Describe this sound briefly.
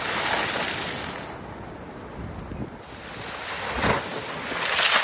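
Sea waves breaking and washing over a rocky shoreline, with wind buffeting the microphone.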